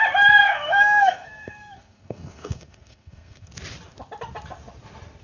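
A rooster crowing once near the start, a single wavering call lasting about two seconds.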